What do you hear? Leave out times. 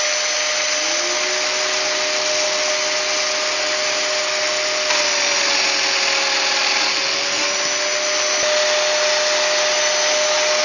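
Festool Domino joiner's motor starting and running, its pitch dipping briefly several times as the cutter plunges into the wood.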